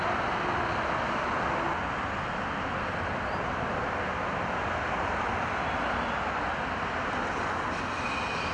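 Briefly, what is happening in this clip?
Constant drone of road traffic from a dual carriageway, a steady even hum without breaks.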